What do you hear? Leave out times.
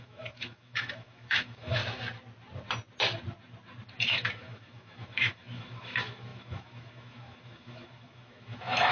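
Eggs tapped and cracked on the rim of a glass bowl and a fork knocking against the glass: a scattered series of sharp clicks and knocks.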